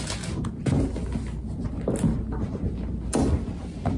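Pages of a Bible being leafed through by hand: soft rustling broken by a few sharp page flicks, about a second in, a little after two seconds, and near the end.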